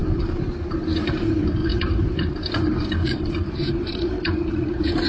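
Bicycle riding along a city street: a steady hum with many light, irregular ticks and clicks from the moving bike.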